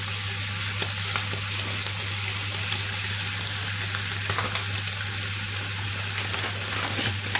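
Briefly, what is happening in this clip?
Slices of ham frying in a nonstick pan: a steady sizzle with scattered small pops and crackles, over a steady low hum.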